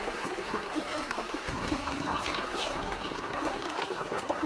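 Shallow stream running over stones, with light splashes and ticks of water as leafy greens are rinsed in a basin in the stream.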